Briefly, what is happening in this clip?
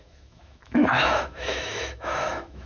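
A man breathing out hard in repeated noisy puffs and sniffling.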